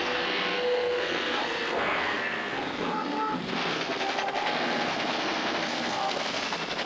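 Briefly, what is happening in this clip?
Machine-gun fire in rapid bursts over a continuous din of battle noise.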